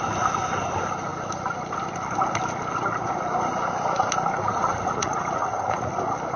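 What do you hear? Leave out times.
Steady underwater noise picked up by a dive camera in its housing, with a few scattered sharp clicks.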